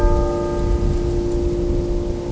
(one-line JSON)
{"title": "Muhlenberg College Hillel, West Chew Street, Allentown, PA, USA - Victors Lament", "date": "2014-12-09 14:22:00", "description": "Recording near Victors Lament provides a direct auditory view of the Muhlenberg bell toll and allows the listener to hear Chew Street and those who are walking on Academic row. We can also hear the sway of leaves in the wind.", "latitude": "40.60", "longitude": "-75.51", "altitude": "120", "timezone": "America/New_York"}